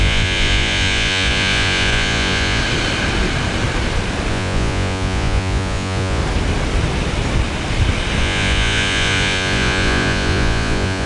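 Sea waves washing in, their hiss swelling twice, about half a second in and again around eight and a half seconds in, over a steady low rumble of wind on the microphone.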